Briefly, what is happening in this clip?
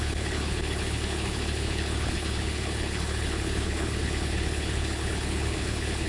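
Irrigation boom spraying water in strong wind: a steady rushing hiss over a continuous low machine hum.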